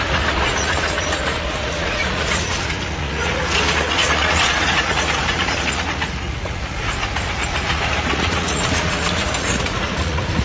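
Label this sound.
bulldozer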